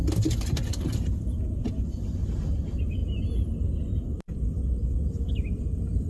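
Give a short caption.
Wind buffeting the microphone over open water as a steady low rumble.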